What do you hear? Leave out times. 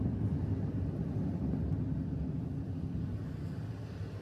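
A low steady hum.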